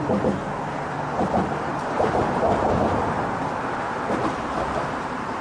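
Steady road traffic noise from cars passing on the bridge deck beside the walkway, swelling briefly about two seconds in.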